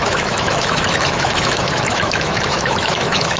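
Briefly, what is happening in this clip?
Water pouring steadily, a constant unbroken rushing with no pauses.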